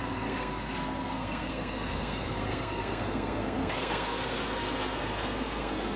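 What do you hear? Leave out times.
Jet engines of an Airbus A330 airliner on low final approach, landing gear down: a loud, steady rumble with high whining tones.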